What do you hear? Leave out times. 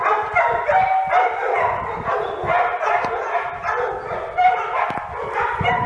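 Several dogs barking and yipping again and again in rough play.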